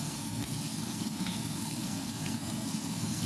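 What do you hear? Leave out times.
Lamb chops and garlic cloves sizzling in hot oil in a frying pan, a steady hiss that keeps on evenly throughout.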